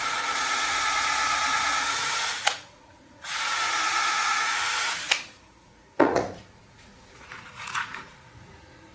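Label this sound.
cordless drill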